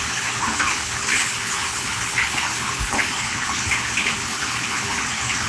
Soundscapes > Indoors
Shower Sounds
Sounds of a shower. Recorded on 22nd August 2025 using the Recorder app on a Google Pixel 9a phone. I want to share them with you here.